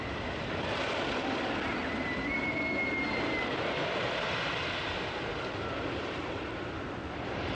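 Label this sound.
roller coaster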